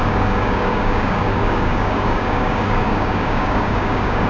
Favoriten, Wien, Austria - Campus 2
From 10 to 0
22 January 2017, ~11:00